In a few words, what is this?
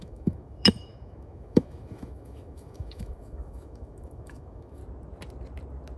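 wood chopping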